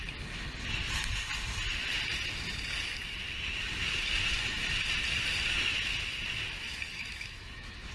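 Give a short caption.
Skis scraping and carving over packed snow in a steep downhill run.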